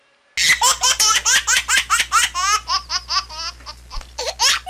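High-pitched laughter in quick repeated bursts, starting suddenly about half a second in.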